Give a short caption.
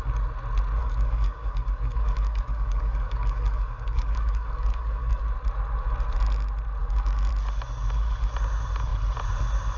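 Road bike rolling along rough country tarmac, heard through a handlebar-mounted GoPro Hero 4: a steady deep rumble of wind and road vibration on the camera, with frequent small clicks and rattles from the bike.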